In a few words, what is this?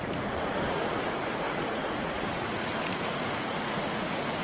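surf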